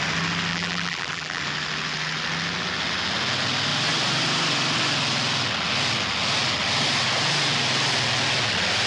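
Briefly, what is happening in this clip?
Modified pulling tractor's engine running at full throttle, loud and steady, as it hauls the weight-transfer sled down the dirt track.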